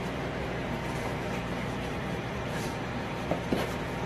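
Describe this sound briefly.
Stainless steel bench scraper cutting through soft bread dough onto a wooden board.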